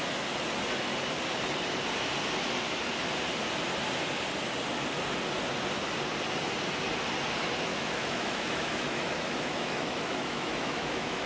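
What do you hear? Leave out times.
ChS7 electric locomotive pulling a passenger train out of the station and passing close by, a loud steady rushing noise from its cooling fans and wheels.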